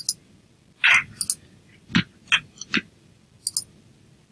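Scattered clicks of a computer mouse and keyboard shortcut keys, about nine short, sharp clicks spread out, with one softer brief noise about a second in.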